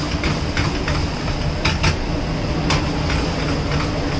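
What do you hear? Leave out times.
Metal spatula scraping and clinking against the pan while thick paneer gravy is stirred over a high flame, with irregular sharp clinks over a steady sizzle and hiss.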